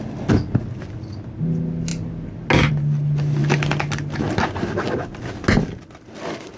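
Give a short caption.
Packing tape being peeled and ripped off a cardboard shipping box, with stretches of low buzzing as the tape pulls away and about six sharp snaps as it tears free and the flaps come loose. In between, cardboard and paper rustle and crinkle.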